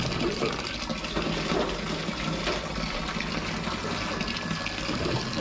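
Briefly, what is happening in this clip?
Water draining in a steady stream from the outlet fitting of a pressurised solar water-heater tank and splashing into a plastic bucket, with a steady low hum underneath.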